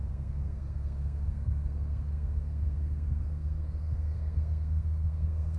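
A steady low rumble, with a few faint high chirps now and then.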